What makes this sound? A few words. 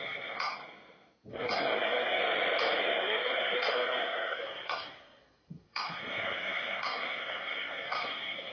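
breathing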